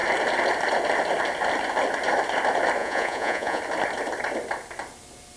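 A small crowd applauding, the clapping dying away about four and a half seconds in.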